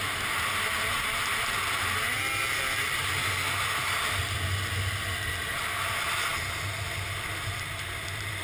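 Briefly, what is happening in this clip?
Snowmobile engine running at speed, with a steady rush of wind over the helmet-mounted microphone.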